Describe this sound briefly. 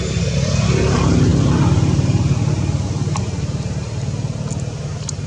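A motor vehicle passing.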